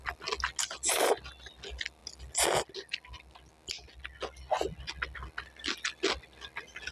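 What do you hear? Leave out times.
Close-up mukbang eating of spicy noodles.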